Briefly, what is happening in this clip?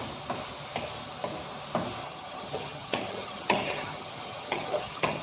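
Wooden spatula stirring ground beef in a wok over a gas flame.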